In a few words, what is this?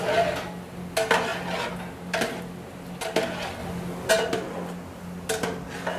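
ladle and pot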